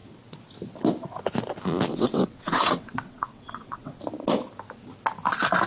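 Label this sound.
toy truck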